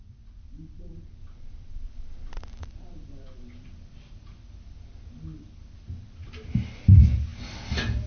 Sound effects > Objects / House appliances
Runnning bath
the bath at home running
bath, bubbles, running, warm, water